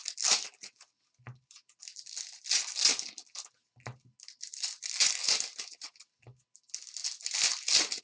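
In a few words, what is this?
foil wrapper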